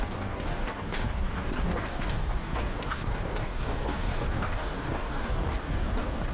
Bulevardul geberal Gheorghe Magheru, walking to Calea Victoriei